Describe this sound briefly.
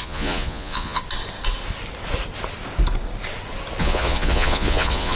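Socket and bar working on the water pump pulley bolts of a Vauxhall Corsa D 1.4 petrol engine: irregular metal clicks and knocks, with several louder knocks, as the three bolts are cracked loose with the belt still on.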